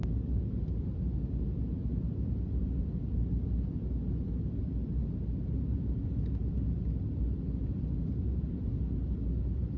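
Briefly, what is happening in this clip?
Jet airliner cabin noise during takeoff and initial climb: a steady, loud, low rumble of the engines and airflow heard from inside the cabin.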